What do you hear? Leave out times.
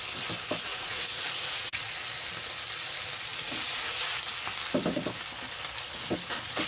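Marinated chicken pieces frying in hot oil in a non-stick wok on high heat: a steady loud sizzle.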